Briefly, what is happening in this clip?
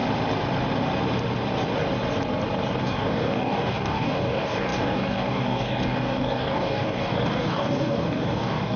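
A motor vehicle's engine running steadily amid city traffic, with indistinct voices in the background.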